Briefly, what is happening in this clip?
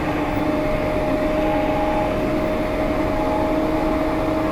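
Electric commuter train running on the move, heard near the gangway plates.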